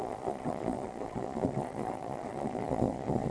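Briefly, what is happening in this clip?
Thunder rumbling low and continuously, swelling and fading in uneven waves.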